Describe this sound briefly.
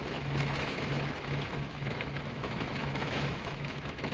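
Rain falling on a car windshield: a steady, even patter of drops. A low steady hum runs underneath.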